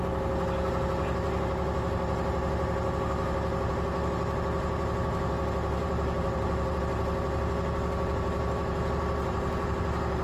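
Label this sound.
bus engine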